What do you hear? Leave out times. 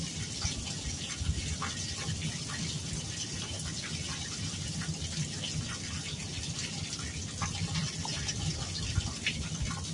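Rainwater running and dripping into a curbside storm drain: a steady trickle with many scattered drips.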